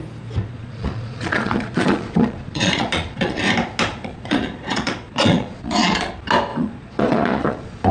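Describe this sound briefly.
Hand plane shaving the corner of a cambará wood table leg in quick back-and-forth strokes, cutting a chamfer.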